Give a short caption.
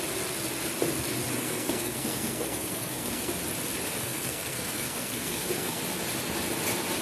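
Märklin H0 model BR 23 steam locomotive running along the track with a train of wagons: a steady whir and rolling rattle of motor and wheels on the rails.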